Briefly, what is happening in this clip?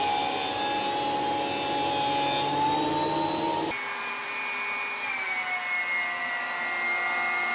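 Jet JWP-13BT benchtop thickness planer running as a board is fed through it, taking passes to bring the board down to thickness.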